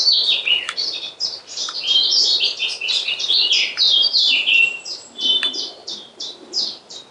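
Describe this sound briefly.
Woodland birds singing: a busy mix of short, high chirping notes.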